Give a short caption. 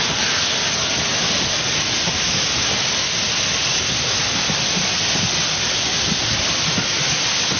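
Four steam locomotives heading a train and working hard, their exhaust blended into a steady, loud rush with no separate beats, heard from an open carriage window.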